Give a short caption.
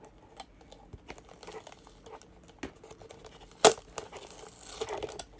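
Crinkling and clicking of a plastic bottle and duct tape being handled.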